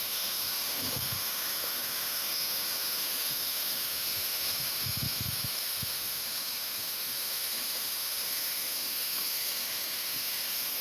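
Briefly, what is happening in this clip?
Steak frying in a pan.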